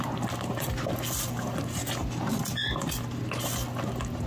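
Wooden spoon stirring thick cheese sauce in a stainless steel pot, with repeated short scrapes and clicks of the spoon against the pot, over a steady low hum.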